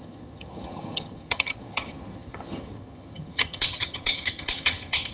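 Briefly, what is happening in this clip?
Quick series of sharp clicks from hand tools working on the rubber transmission line as it is trimmed and clamped.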